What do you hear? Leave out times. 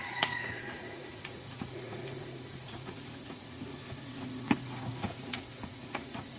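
Footfalls of a walking horse and its handler on dry dirt: irregular soft knocks and clicks over a steady low hum.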